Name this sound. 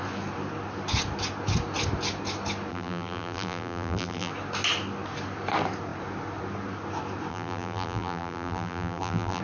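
pencil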